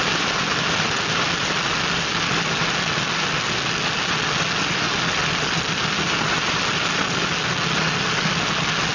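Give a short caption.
Cessna 172N's four-cylinder Lycoming engine and propeller running steadily in flight, heard from a camera mounted outside the aircraft, so a constant rush of wind noise lies over the engine drone.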